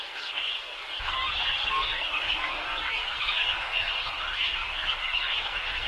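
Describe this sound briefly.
Dense, steady chatter of many short, high-pitched bird calls, typical of a great cormorant nesting colony with nestlings calling.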